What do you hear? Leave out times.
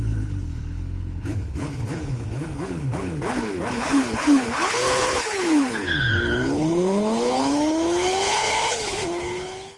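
Kawasaki Ninja ZX-25R's 249 cc inline-four engine revving.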